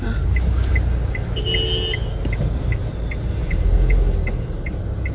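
Car turn signal ticking steadily, about two and a half ticks a second, over the low rumble of the car moving slowly. About one and a half seconds in comes a short two-tone car-horn beep lasting about half a second.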